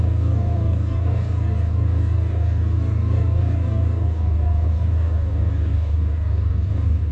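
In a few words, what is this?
vehicle engine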